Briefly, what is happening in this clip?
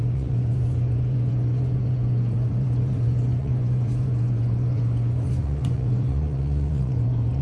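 Reef aquarium running: a steady low pump hum with water pouring and trickling, and a few faint ticks.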